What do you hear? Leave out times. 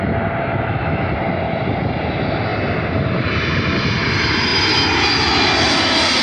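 Boeing 777 freighter's GE90 turbofan engines on final approach, growing steadily louder as the jet comes in low and passes overhead.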